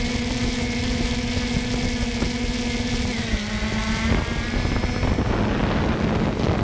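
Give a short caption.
Drone propellers humming steadily over wind noise on the microphone.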